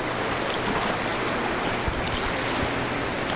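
Steady rushing noise of fast river current and wind on the microphone, with a couple of low thumps about two seconds in.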